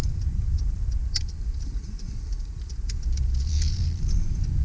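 Inside a 1995 Ford Taurus on the move: low road and tyre rumble with the engine, and a few light clicks and knocks as it rolls over bumps in the road. The rumble eases about two seconds in, then builds again.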